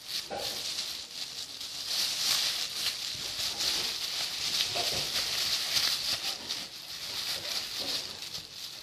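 Thin plastic bag crinkling and rustling continuously as a Yorkshire terrier puppy digs and noses about inside it, with a few brief sounds from the puppy itself.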